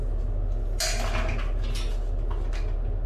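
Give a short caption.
Hand tools clacking and knocking as they are handled and set down on a tiled floor: a few sharp, separate knocks.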